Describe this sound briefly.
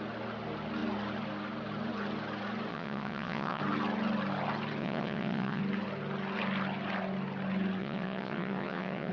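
Douglas C-47 Dakota's two Pratt & Whitney R-1830 radial engines at takeoff power as it lifts off and climbs away: a loud, steady deep drone with a pulsing beat between the two engines and rough propeller noise.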